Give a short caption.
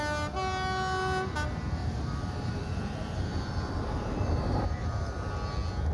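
A train horn sounds in three blasts that change pitch, high, lower.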